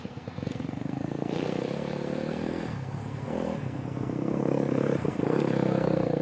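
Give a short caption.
Motocross dirt bike engine running hard around the track.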